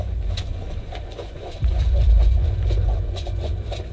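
Low rumbling handling noise on a body-worn camera's microphone, swelling about two seconds in and fading, with light rustling and small clicks of gear being moved.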